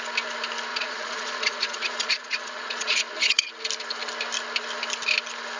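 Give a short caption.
Plastic cups clicking and tapping as they are pulled one by one from a nested stack and set down on a cup pyramid, with many short light clicks throughout.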